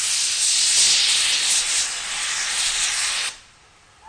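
Steam locomotive releasing steam in a loud continuous hiss that cuts off abruptly about three and a half seconds in.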